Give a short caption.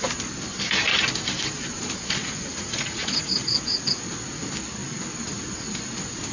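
Insects chirping: a steady high drone.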